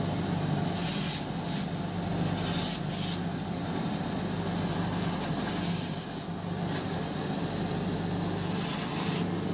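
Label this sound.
sanding machine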